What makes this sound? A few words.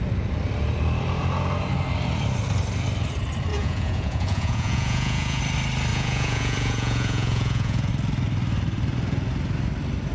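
motorcycle engine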